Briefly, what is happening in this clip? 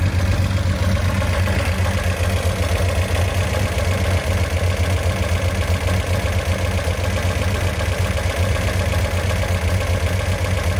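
Nissan Skyline C10 'Hakosuka' straight-six, fed by three sidedraft carburettors, idling steadily, heard first at the open engine bay.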